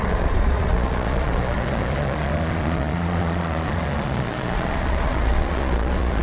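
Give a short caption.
Volvo FH truck's diesel engine running as the truck pulls away and manoeuvres.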